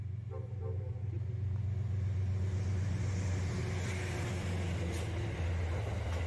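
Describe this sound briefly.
Amtrak passenger train passing close by at speed: the rumble and rush of steel wheels on the rails with a few sharp clicks, over the steady low drone of its diesel locomotive.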